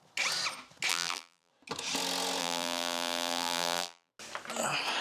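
Cordless drill pre-drilling pilot holes through a wooden cleat into the wall studs. It gives two short trigger pulses, then runs steadily for about two seconds while boring, followed by a short rough noise near the end.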